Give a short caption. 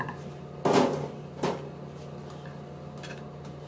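Cookware clatter at a nonstick frying pan as a glass lid and a plastic spatula are handled.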